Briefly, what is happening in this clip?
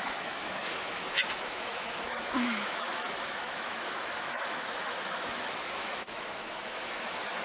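River rapids roaring below the bridge: a steady, even rush of fast-flowing water.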